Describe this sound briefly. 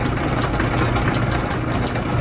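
Small electric-driven lathe running in back gear at its lowest speed while a carbide tool turns a cast iron steam-engine piston built up with brass: a steady hum with a fast, even ticking over it.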